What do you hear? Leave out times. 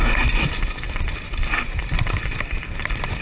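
Mountain bike descending a rough, dry rocky trail, heard from a camera on the rider: wind noise on the microphone over tyres on loose gravel, with many sharp knocks and rattles from the bike over rocks.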